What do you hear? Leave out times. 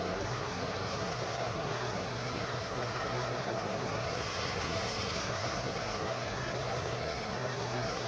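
Diesel locomotive engine running steadily: a constant loud drone with a faint steady whine over it and no change in pace.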